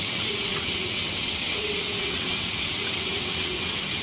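Steady high-pitched drone of a summer cicada chorus.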